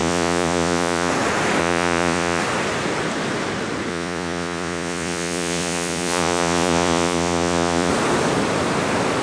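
Ocean surf breaking and washing onto a sandy beach, a steady rush of waves, with wind buffeting the microphone.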